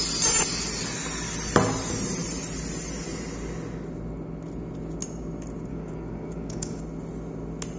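Dental lab micromotor with a bur grinding the acrylic of an upper retainer in a brief touch near the start, then the motor winding down with a falling whine about two seconds in. Later come a few light clicks as the acrylic retainer is seated on the plaster model.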